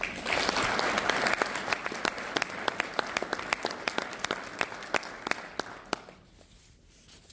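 Audience applauding, with one clapper close to the microphone standing out in sharp, regular claps; the applause thins out and dies away about five and a half seconds in.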